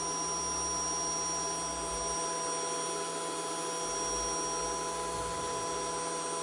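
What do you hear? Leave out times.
4-axis CNC machine's spindle running during aluminium milling: a steady whir and hiss over a low hum, holding an even level throughout.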